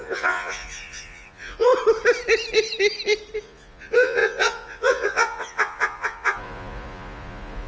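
A man laughing hard in three long bouts of rapid, pulsed ha-ha-ha. It stops abruptly about six and a half seconds in, leaving only a low room hum.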